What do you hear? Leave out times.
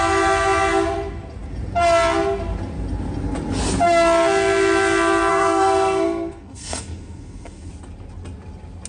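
A diesel freight locomotive's horn blows a series of long and short blasts for a grade crossing, over the low rumble of the engines.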